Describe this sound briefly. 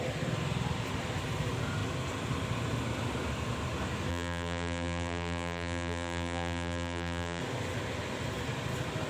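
Steady street traffic rumble.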